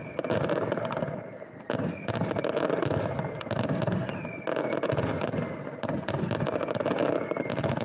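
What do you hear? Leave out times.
Aerial fireworks display: a dense, continuous run of shell bursts and crackling.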